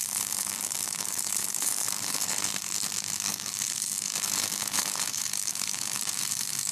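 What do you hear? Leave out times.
Stick-welding arc crackling steadily as a coated electrode lays a bead joining a steel barrel hinge to a steel door frame.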